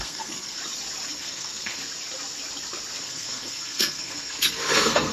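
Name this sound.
knocking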